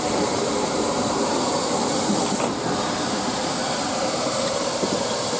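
Steady hiss of steam from the standing S&DJR 7F 2-8-0 steam locomotive No. 53808, with a brief dip about two and a half seconds in.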